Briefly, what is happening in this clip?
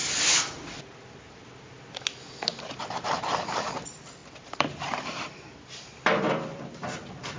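Handling sounds on a stainless steel tank bottom: hands rubbing and sweeping across the sheet metal and its welded studs, with scattered light clicks and knocks of metal parts being set down.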